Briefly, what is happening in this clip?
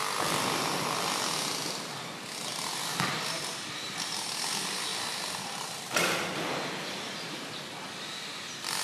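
A basketball bouncing and hitting on a concrete court.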